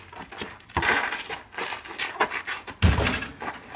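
Basketball bouncing on a packed dirt and gravel surface: a few dull thuds, the loudest about two and a half seconds in.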